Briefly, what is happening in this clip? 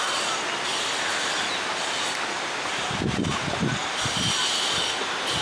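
Outdoor ambience.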